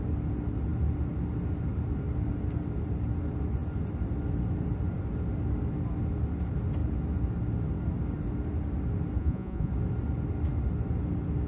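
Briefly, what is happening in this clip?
Steady roar of a Boeing 747-436 airliner heard from inside the passenger cabin, its four Rolls-Royce RB211 turbofans and the rushing air making an unchanging drone with a faint held hum on top.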